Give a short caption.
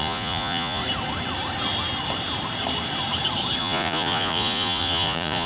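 Several vehicle sirens yelping, their pitch sweeping quickly down and up over and over and overlapping, above the steady din of a large crowd.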